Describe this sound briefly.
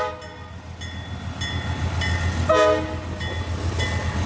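Diesel freight locomotive horn sounding the grade-crossing warning over the rumble of its engine.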